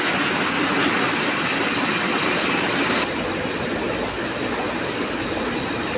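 Steady rushing background noise with no clear single source. About two and a half seconds in it changes suddenly, losing its hiss and gaining a low rumble.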